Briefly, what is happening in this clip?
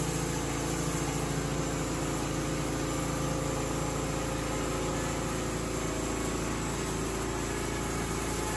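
Large slabbing band sawmill running, its band blade cutting through a big maple log: a steady, even machine hum.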